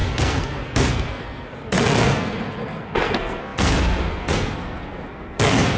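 Daytime fireworks shells bursting overhead in sharp, loud bangs. There are about eight in a row, spaced half a second to a second apart, each followed by a rolling echo.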